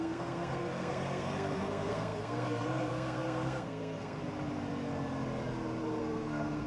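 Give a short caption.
Dirt super late model race car's V8 engine heard from inside the cockpit. It is driven hard around the oval.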